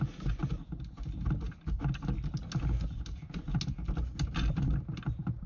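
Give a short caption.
Irregular small clicks, taps and rustles of hands working an electrical outlet and its plastic box, including a screwdriver turning the outlet's terminal screws while wires are pushed into place.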